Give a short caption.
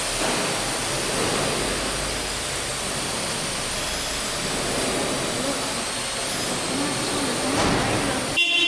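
Parrot AR Drone 2.0 quadcopter in flight, its four electric rotors whirring steadily with a thin high whine as it flies and hovers.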